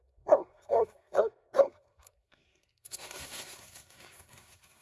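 A squirrel dog barking treed up a tree, four sharp barks about two a second: the dog is marking a squirrel it has treed. About three seconds in, dry leaves rustle and crunch underfoot for about two seconds.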